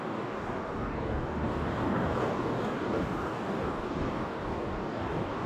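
Black Sea surf washing on the shore, swelling a little about one and a half seconds in, with wind on the microphone.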